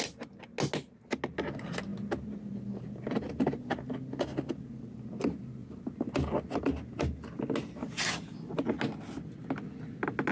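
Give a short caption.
Plastic trim clips of a 2017 Audi S3 8V rear door panel clicking and snapping as a plastic pry tool works the panel loose, a scattered run of sharp clicks and knocks.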